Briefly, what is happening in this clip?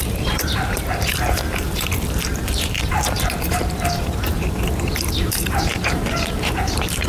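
Close-up wet chewing and lip-smacking of a man eating Thai sai krok sausage.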